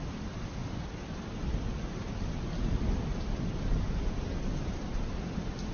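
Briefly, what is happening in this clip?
Steady rain falling.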